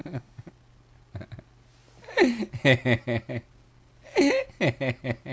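Only speech: a man's voice talking in short phrases with pauses between them.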